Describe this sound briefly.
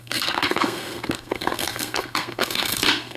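Siberian husky chewing a large, thin, dry flat treat: irregular crackly crunching and biting.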